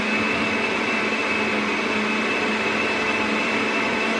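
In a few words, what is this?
blender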